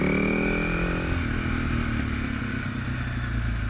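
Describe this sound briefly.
Husaberg FS650's single-cylinder four-stroke engine under way on the road, its pitch climbing and dropping back several times as the bike accelerates and changes gear.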